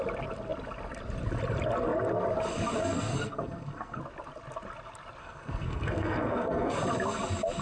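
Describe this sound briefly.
Scuba breathing heard underwater.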